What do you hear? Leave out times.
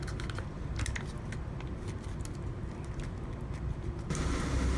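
Plastic sachet of satay hot-pot soup base crinkling as it is squeezed out into an empty electric hot pot.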